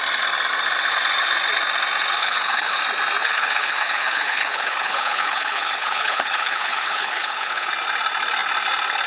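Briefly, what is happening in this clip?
Sound-fitted model Class 37 diesel locomotive playing its engine sound through a small on-board speaker.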